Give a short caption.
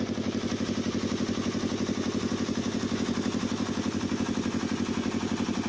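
Engine of a portable tilting-drum concrete mixer running steadily at an even speed.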